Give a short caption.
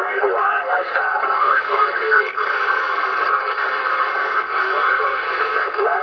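Lower-sideband voice traffic received on a Uniden Bearcat 980SSB CB radio on channel 38, heard through its speaker: several distant stations talking over one another, garbled, over a steady band hiss.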